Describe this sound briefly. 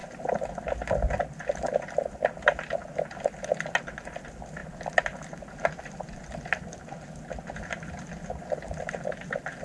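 Underwater sound picked up by a submerged camera.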